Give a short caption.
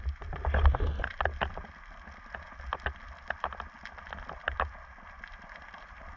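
Water heard through an underwater camera as a spearfisher swims along a reef.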